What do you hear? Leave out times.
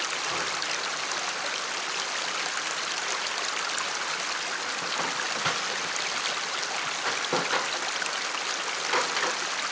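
Shallow rocky creek running steadily over stones, with a few short knocks scattered through.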